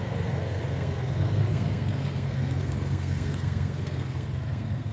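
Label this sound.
car engine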